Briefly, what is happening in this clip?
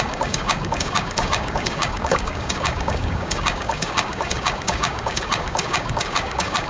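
A child's bare feet stamping and splashing in a shallow rainwater puddle on concrete.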